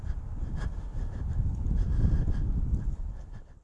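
Wind buffeting the microphone, an irregular low rumble that fades out near the end.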